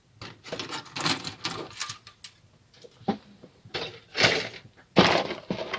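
Plastic model-kit sprues clicking and rattling as they are handled and put aside, with louder bursts of clatter about three and a half and four and a half seconds in.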